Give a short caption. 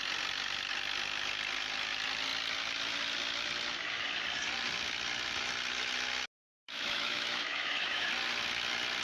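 Tractor engine sound running steadily, its pitch slowly rising and falling, broken by three abrupt short cuts to silence.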